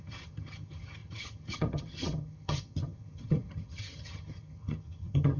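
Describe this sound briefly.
Wooden hatch lid being handled: scraping and small knocks.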